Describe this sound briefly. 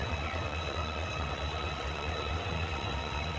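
Diesel locomotive running close by: a heavy low rumble under steady high whining tones.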